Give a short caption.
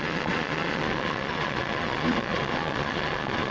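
A loader's engine idling steadily.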